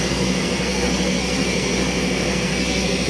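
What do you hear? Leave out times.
Diesel-electric locomotive engine idling close by: a loud, steady drone with a low hum.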